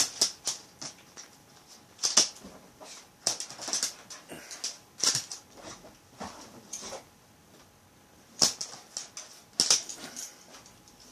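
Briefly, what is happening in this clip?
A dog chasing bubbles, jumping about on a sofa and snapping at them: irregular clusters of sharp snaps and clicks mixed with short excited dog vocalisations.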